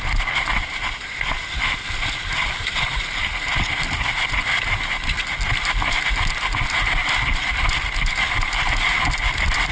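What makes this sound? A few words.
running footsteps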